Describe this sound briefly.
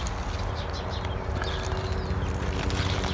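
Footsteps crunching on loose lava rock, a handful of scattered steps, over a steady low rumble.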